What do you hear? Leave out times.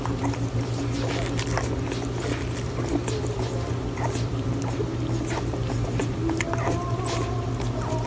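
Twelve-day-old Rottweiler puppies suckling at their mother's teats: irregular small wet clicks and smacks from their mouths over a steady low hum.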